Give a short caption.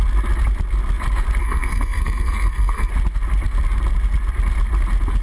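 Mountain bike rolling over a dirt forest trail, heard through a handlebar-mounted camera's waterproof housing: a steady, muffled low rumble of trail vibration.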